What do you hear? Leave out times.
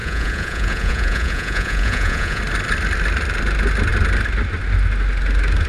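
Go-kart engine running during a race, a steady drone with a low rumble and a constant hiss.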